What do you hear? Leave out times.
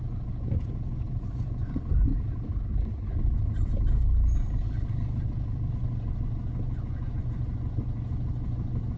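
A vehicle engine runs steadily as a low hum, heard close to the microphone.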